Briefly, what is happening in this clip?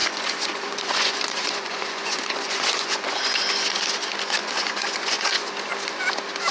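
Yorkshire terrier puppies scrabbling and tussling on newspaper: a constant patter of small scratches, clicks and paper rustles, with a few brief high squeaks.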